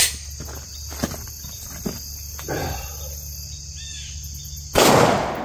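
A single 9mm full metal jacket shot from a Glock 19X pistol about four and a half seconds in, sharp and very loud, with a tail of echo dying away over about a second. Near the start, two sharp clicks as the pistol is handled and readied. Crickets chirp steadily throughout.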